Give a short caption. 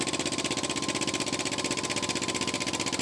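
Farm tractor engine running steadily at an even, unrevved speed, with a faint high whine that slowly drifts lower.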